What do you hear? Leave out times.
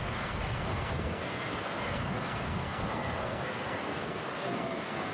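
Super Air Jet Airbus A320's jet engines on landing approach: a loud, steady rushing noise with a faint high whine on top.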